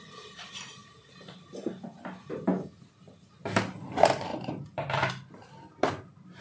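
Several short knocks and clatters of kitchen utensils, over faint sizzling of cumin seeds in hot oil in an aluminium pressure cooker.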